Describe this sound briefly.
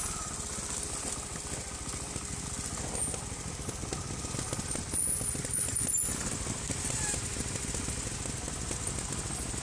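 Trials motorcycle engine running steadily, heard close up from on the bike.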